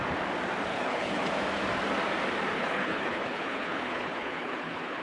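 Steady rushing hiss of moving air and road noise, swelling about two seconds in and easing off toward the end.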